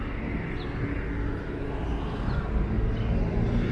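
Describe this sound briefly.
Street ambience with steady road traffic, cars passing and running close by.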